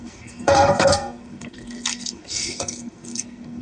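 Raw ground-beef meatloaf mixture being tipped from a bowl and pressed into a metal loaf pan, with one louder, brief sound about a second in and soft handling noises after, over a steady low hum.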